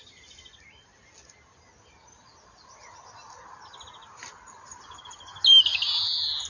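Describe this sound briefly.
Garden songbirds singing.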